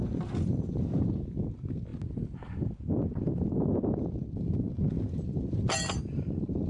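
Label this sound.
metal parts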